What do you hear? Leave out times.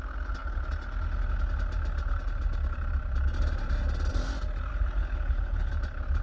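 Dirt bike engine running steadily at low speed close by, over a heavy low rumble.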